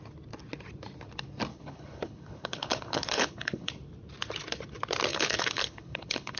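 Crinkling of a shiny foil blind-box bag being handled and pulled from its cardboard box. There are light rustles and taps at first, and dense crinkling from about two and a half seconds in.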